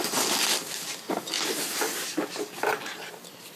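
A hand rummaging in a woven-fabric pistol case: irregular rustles, scrapes and small clicks as the pistol is drawn out, growing quieter toward the end.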